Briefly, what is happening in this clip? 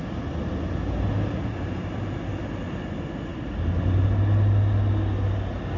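Large diesel mining machinery running.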